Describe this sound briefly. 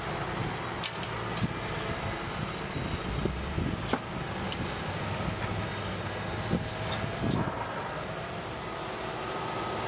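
Liebherr R 926 crawler excavator's diesel engine and hydraulics running steadily under load, with a whine that rises and falls as the boom and bucket move.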